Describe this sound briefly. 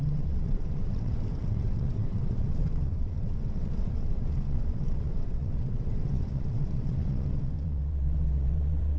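Volkswagen Mk6 GTI's turbocharged 2.0-litre four-cylinder engine and road noise heard from inside the cabin while driving: a steady low drone.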